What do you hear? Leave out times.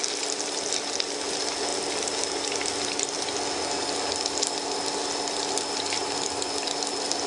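Potato, minced pork and egg patties shallow-frying in hot oil, sizzling and crackling steadily, over a faint steady hum.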